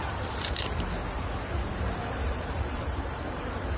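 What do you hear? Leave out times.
Steady forest background with insects buzzing and a low rumble, broken by a couple of short, faint high chirps.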